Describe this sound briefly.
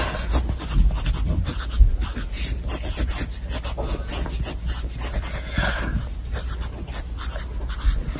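Pencil writing on lined notebook paper: the lead scratches in many quick, short strokes.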